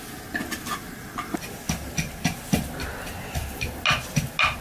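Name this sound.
mortar and pestle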